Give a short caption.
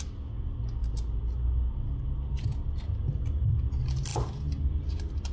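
Light handling noises of a phone battery and its adhesive film being worked by hand on a work mat: small plastic clicks and taps.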